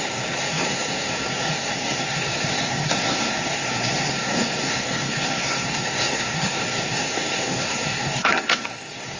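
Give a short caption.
Steady background noise.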